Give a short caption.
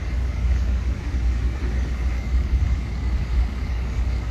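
Steady low rumble of wind buffeting the microphone, with a faint thin high tone held above it.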